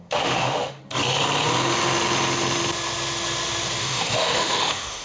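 Bosch Professional GSB 18V-21 cordless drill boring a hole through a Nerf blaster's plastic shell: a short burst of under a second, a brief stop, then a steady run of about four seconds that trails off at the end.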